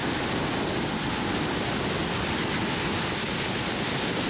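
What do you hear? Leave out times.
Steady tyre rumble and wind noise of a car driving along an asphalt road.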